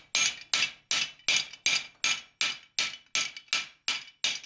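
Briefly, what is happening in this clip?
Hand hammer blows on hot steel bar stock at the anvil, partly on the top die of a guillotine tool, rounding up the stock for a rivet.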